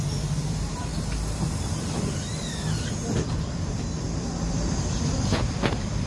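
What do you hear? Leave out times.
City bus interior while driving: the engine drones steadily under road and body noise, with a few short rattles.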